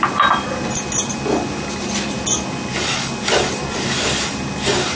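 A spatula is stirring raw white sesame seeds as they dry-roast in a non-stick pan. It clinks against the pan several times in the first two and a half seconds, then scrapes softly through the rustling seeds.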